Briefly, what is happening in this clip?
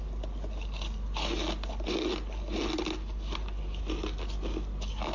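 Frost-covered chunks of coloured ice being bitten and chewed, a run of irregular crunches over a steady low hum.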